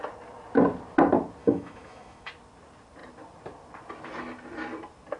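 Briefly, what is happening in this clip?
Woodturning tools and wood being handled, with no motor running: irregular knocks and clicks.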